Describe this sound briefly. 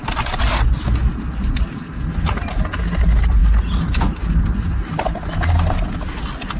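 Irregular light clicks and knocks of hands and a small screwdriver working on a mechanical keyboard, driving the screws back into the Corsair K95 RGB Platinum's case, with dull bumps of the keyboard against the bench.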